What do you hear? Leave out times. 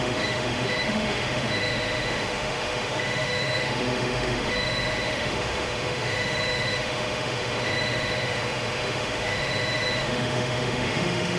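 Creality Ender-3 3D printer printing on its stock V1.1.3 mainboard.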